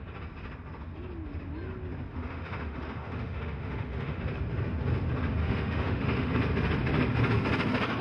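NSW C32 class 4-6-0 steam locomotive 3237 working a train past at close range, its exhaust and running gear growing steadily louder as it approaches. It is loudest about seven and a half seconds in as it passes directly below.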